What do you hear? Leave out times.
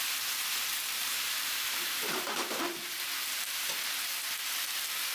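Eggplant chunks frying in a pan with a steady sizzling hiss.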